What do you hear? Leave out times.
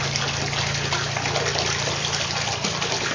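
Small submersible water pump shooting a jet of water that splashes steadily back into a plastic tub, over a low steady hum. The pump is pushing strongly again after its impeller was cleaned.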